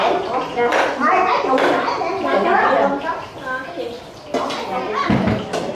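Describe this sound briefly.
People talking with children's voices among them.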